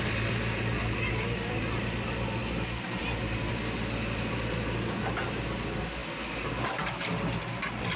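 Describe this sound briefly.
JCB backhoe loader's diesel engine running steadily while its arm lifts a bucket of soil.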